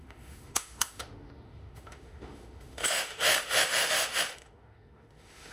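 SDS-plus chuck of a Bosch GBH18V-26D rotary hammer clicking twice as a masonry bit is pushed in and locks. About a second and a half later comes a loud, rasping noise lasting about a second and a half.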